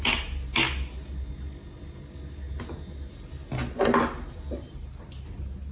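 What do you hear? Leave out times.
A hand pressing and patting kinetic sand shaped over a mould.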